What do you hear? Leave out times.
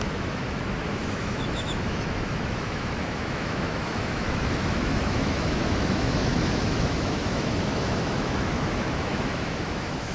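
Ocean surf breaking and washing up the beach.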